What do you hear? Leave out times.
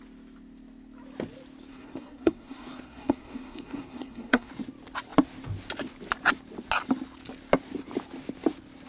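Short wooden rolling pin tapping and clacking against a floured wooden board as dough balls are rolled out into dumpling wrappers.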